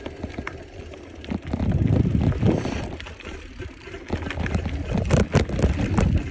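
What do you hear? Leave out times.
Mountain bike running fast down a dirt trail: knobby tyres rumbling over the dirt.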